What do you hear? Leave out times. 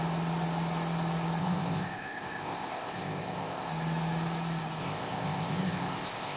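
Diesel tractor engine running at steady speed.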